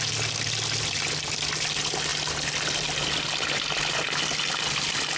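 Water pouring and trickling steadily out of a gold dredge rig onto the ground, with a faint steady low hum underneath.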